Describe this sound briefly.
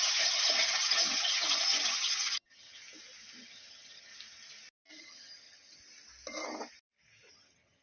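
Potato slices deep-frying in hot oil in a metal wok: a loud sizzling hiss that comes and goes between cuts, with a metal slotted spoon clinking and scraping against the pan as the chips are stirred and lifted out.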